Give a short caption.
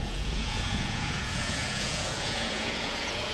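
A car driving past on the street.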